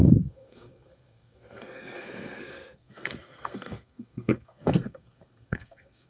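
Desk handling noise as a plastic model kit's instruction booklet and parts are set in place: a brief low rush of air or handling on the microphone at the start, a soft rustle about one and a half seconds in, then several small scattered clicks and taps.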